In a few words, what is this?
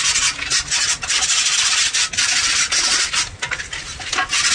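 wire brush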